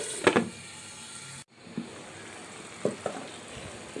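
Two sharp clinks of a glass pot lid against the pan, then okra and shrimp curry simmering: a soft steady bubbling hiss with a few small pops.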